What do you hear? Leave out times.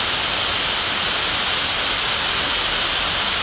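Steady rushing of running water, a stream or small waterfall, as a continuous even hiss.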